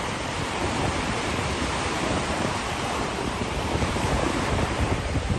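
Small, choppy waves breaking and washing onto a sandy shore, a steady rushing hiss, with wind buffeting the microphone.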